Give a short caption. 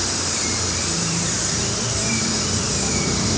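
Dental drill running steadily, its thin whine wavering up and down in pitch, during a root canal treatment.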